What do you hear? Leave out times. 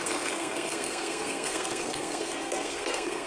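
Haddock fillets sizzling steadily as they fry in hot vegetable oil in a pan, with a few sharp clicks as metal tongs turn the fillets over.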